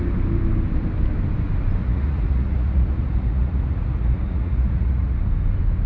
中山區成功里, Taipei City - In the square outside the station
In the square outside the station, Traffic Sound
Binaural recordings
Zoom H4n+ Soundman OKM II
Taipei City, Taiwan